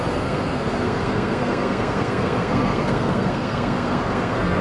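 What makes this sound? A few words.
traffic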